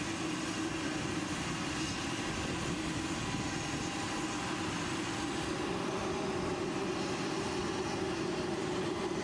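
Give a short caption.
Twin-engine business jet taxiing at low power: a steady jet-engine whine over a rumble, growing slightly louder as it comes closer.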